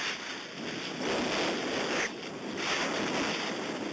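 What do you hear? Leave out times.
Loud, steady rushing noise of a downhill ski run.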